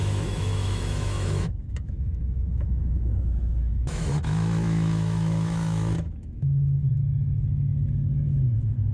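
Cordless driver running in two bursts of about two seconds each, at the start and again about four and a half seconds in, driving screws in an air-conditioning condenser's electrical panel. A steady low hum runs underneath.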